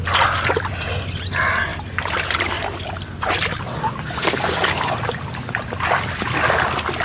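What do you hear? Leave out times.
Water splashing and trickling, with irregular splashes and sloshes.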